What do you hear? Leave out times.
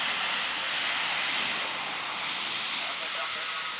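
Outdoor ambience.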